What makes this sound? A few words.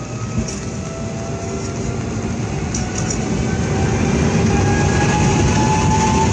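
electric train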